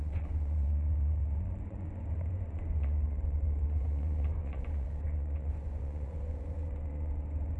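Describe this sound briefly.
Double-decker bus's diesel engine and drivetrain running, heard from inside the upper deck.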